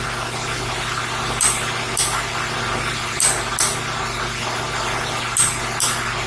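Computer mouse button clicking: six sharp clicks in three close pairs, over a faint steady hum.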